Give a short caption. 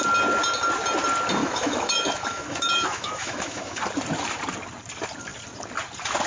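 N'Guni cattle wading and drinking in shallow lake water: irregular splashing and sloshing as their legs and muzzles move in the water.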